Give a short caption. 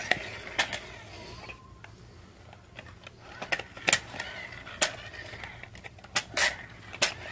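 Hard plastic clicks and knocks from friction-powered toy monster trucks being handled and pushed on carpet, their body shells pressed and swapped.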